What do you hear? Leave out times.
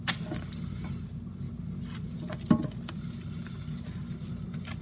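Pressed Comet cleanser brick being shaved and crumbled by hand, with scattered small crackles and crunches of the powder breaking off.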